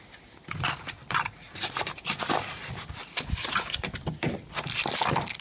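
Hands rummaging in a cardboard box and crinkling plastic packaging bags: an irregular run of rustles and scrapes, loudest about four and a half seconds in.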